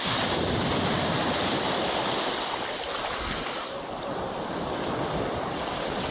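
Small waves washing up onto a sandy beach, a steady rushing hiss that swells about half a second in, with wind buffeting the microphone.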